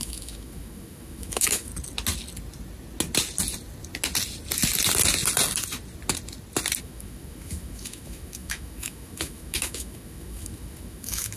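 Clear plastic bags of round resin diamond-painting drills crinkling and rustling as they are handled, in scattered short crackles with a denser patch about four and a half seconds in.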